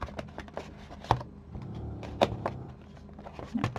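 Paper and card being handled: a patterned paper pocket folder rustling, with a few sharp taps, the loudest about a second in and again about two and a half seconds in.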